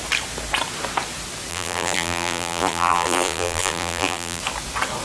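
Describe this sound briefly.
Close-miked eating sounds of a person chewing braised pork belly and lettuce: an irregular run of sharp mouth clicks and smacks, with a few louder ones spread through.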